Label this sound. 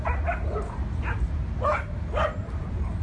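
dog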